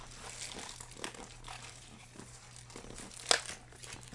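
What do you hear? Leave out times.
A box of 2020 Big League Baseball trading cards being opened by hand: packaging tearing and crinkling.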